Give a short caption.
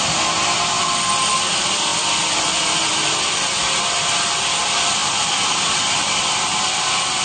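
Large band sawmill blade cutting lengthwise through a big mahogany log as the carriage feeds it, making a steady high hiss with fainter shifting tones beneath.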